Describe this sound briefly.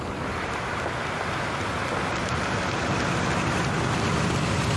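Engine and road noise of a moving car, growing steadily louder.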